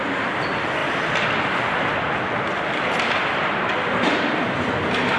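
Ice hockey play: a steady rush of skates on ice and rink noise, with about five sharp clacks of sticks and puck.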